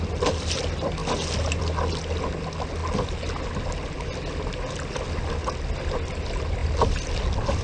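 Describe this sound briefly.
Kayak under way on an electric trolling motor: wind rumbling on the microphone over water rushing along the hull, with a faint steady motor hum.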